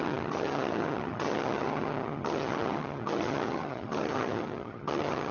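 Gunshots on an indoor firing range: seven shots about a second apart, each with a long echo off the range walls.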